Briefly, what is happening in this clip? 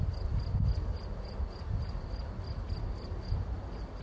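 Insects chirping in a steady, evenly pulsing high trill.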